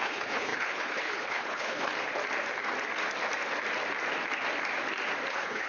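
A hall full of people applauding, steady sustained clapping.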